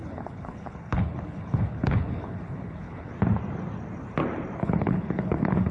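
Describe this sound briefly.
Aerial fireworks shells bursting in quick succession: a string of sharp bangs.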